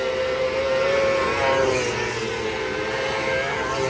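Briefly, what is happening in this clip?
Several 600cc micro sprint race cars' motorcycle engines running at high revs as they lap a dirt oval.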